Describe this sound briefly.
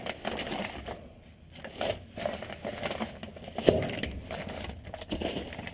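Rummaging through garbage in a dumpster: plastic trash bags rustling and crinkling while boxes and discarded items are shifted and knock together, with a few sharper clunks and clinks.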